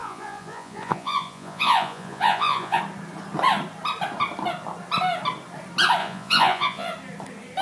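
Great Dane puppy, 8 or 9 weeks old, playing with a green rubber toy: a run of short, high squeaks that fall in pitch, about two a second.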